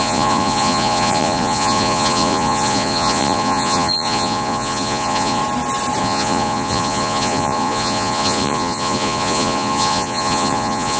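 Full-servo rotary tube screen printing machine running: a steady two-tone whine over a continuous mechanical hum, with one sharp click about three and a half seconds in.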